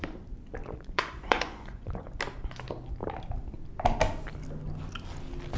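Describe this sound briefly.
Close-up gulps of water from a plastic bottle, with short crackles and clicks.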